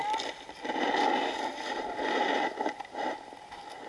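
Creek water heard through an underwater camera: a muffled, steady rush with a few light knocks and clicks.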